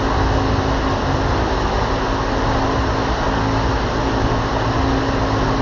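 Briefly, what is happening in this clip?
Steady hum of a fan running in the shop.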